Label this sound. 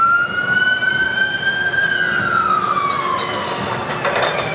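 siren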